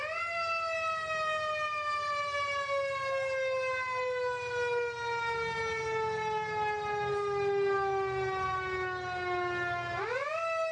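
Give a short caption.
Loud fire engine siren wailing.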